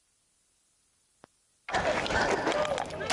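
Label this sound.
pistol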